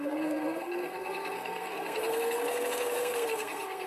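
MicroLux 7x16 variable-speed mini lathe running, its motor whine rising in pitch as the speed knob is turned up, holding for about a second, then falling again near the end as the speed is turned back down.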